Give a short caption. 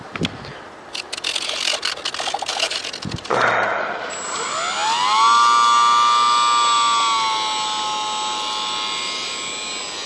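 Brushless electric motor and propeller of a micro RC J-3 Cub on skis.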